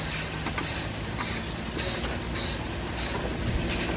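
A few short, irregular scraping rasps as the Panamera's plastic oil filter cap is turned against the aluminum filter housing and binds instead of threading in: the cap is sitting cocked sideways on the filter. A steady low hum underneath.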